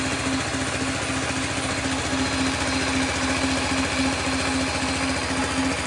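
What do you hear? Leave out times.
Small engine running steadily under load, belt-driving a centrifugal irrigation water pump.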